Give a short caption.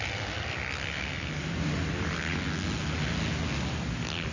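Engines of several motocross bikes racing around a track, overlapping, their pitch rising and falling as riders rev and back off over the jumps.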